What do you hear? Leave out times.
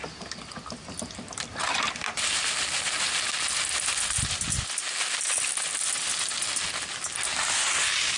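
Dried chili flakes being shaken from a plastic bag into a stainless steel bowl of raw pig intestine.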